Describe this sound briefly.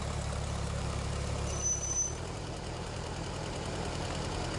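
1955 Ford 650 tractor's four-cylinder engine running steadily while pulling a disc harrow through the soil, growing louder as the tractor approaches.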